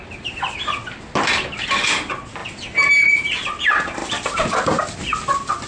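Young chickens clucking with many short calls, and one longer held call about three seconds in.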